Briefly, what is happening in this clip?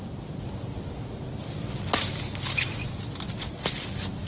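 Homemade steel machete, cut from a concrete-cutting saw blade, chopping. There are a few sharp strikes.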